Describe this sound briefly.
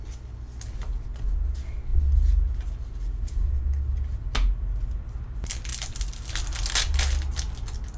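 Foil wrapper of a Pokémon TCG booster pack crinkling and tearing as the pack is opened and the cards are pulled out, in several bursts with sharp crackles, over a steady low hum.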